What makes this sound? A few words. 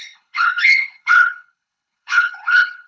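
pet animal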